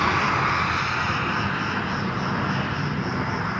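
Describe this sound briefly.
Crickets chirping steadily in a continuous high, pulsing trill.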